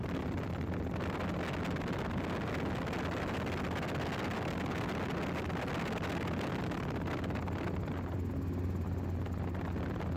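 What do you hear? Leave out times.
Helicopter heard from inside the cabin in flight: a steady low drone from the rotor and engine.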